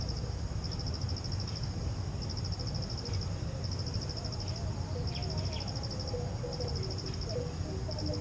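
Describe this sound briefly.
Insects calling.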